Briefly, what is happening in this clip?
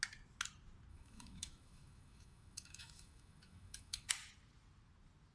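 Handling of a small plastic remote-control transmitter and its cardboard box: scattered clicks, taps and rustles.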